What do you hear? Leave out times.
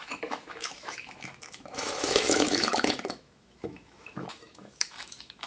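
Close-miked eating sounds.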